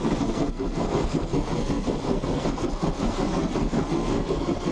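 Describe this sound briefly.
Ex-Hammond Lumber Company 2-8-2 saddle tank steam locomotive under way, heard close up beside its running gear: a steady, dense rumble and clatter of driving wheels and rods on the rails.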